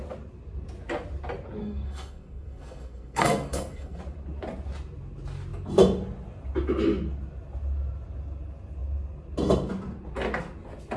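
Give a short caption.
Kitchen clatter: a string of knocks and clicks from things being handled and set down.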